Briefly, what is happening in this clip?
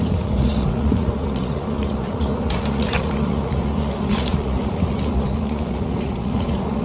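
Steady wind rumbling on the microphone, with scattered clicks and rattles from a polywire electric-fence reel being wound and the wire pulled tight.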